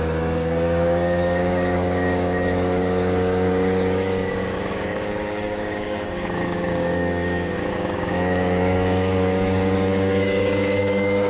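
Puch moped's small two-stroke engine running steadily at cruising speed, heard from on board the moving moped. It eases off a little about four and a half seconds in and picks up again a few seconds later.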